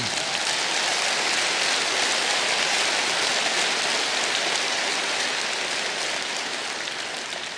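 Audience applauding, a dense even clatter of clapping that tails off near the end, with a brief falling voice-like call from the crowd at the very start.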